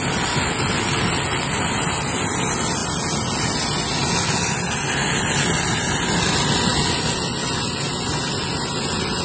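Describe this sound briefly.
Corn puff snack extruder running: a steady mechanical hum and hiss of its motors and extruding screw.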